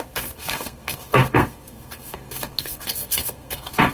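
Tarot cards being shuffled and handled by hand: a run of soft papery clicks and riffles, with two louder snaps close together about one and a half seconds in.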